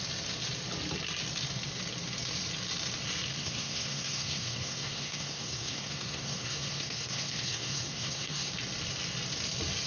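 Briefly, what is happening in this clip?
Pork cartilage sizzling steadily as it browns in a frying pan.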